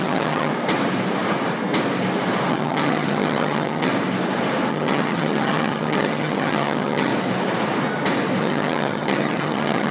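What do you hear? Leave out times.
800-ton blanking press running a slap die at 56 strokes a minute.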